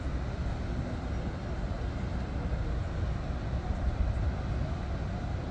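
Waterfall of the Paterson Great Falls on the Passaic River rushing: a steady, unbroken noise of falling and churning water, strongest in the low end.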